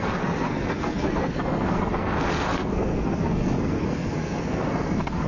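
Loud, steady rushing noise of wind buffeting the microphone, easing slightly in its upper hiss a little after two and a half seconds in.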